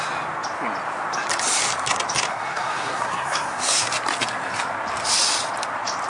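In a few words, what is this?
tire reamer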